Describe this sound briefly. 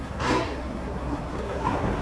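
Sea waves washing in and out, the surf noise swelling and easing.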